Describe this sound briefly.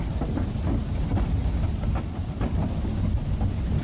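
East Broad Top steam locomotive No. 15 and its train running, heard from just behind the tender: a steady rumble with the clatter of wheels on the rails.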